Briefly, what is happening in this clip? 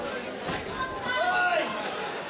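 Crowd chatter in a large hall.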